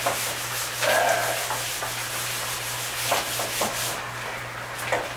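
Whiteboard eraser wiping across a whiteboard in quick, faint back-and-forth strokes that stop about four seconds in, with a light knock near the end.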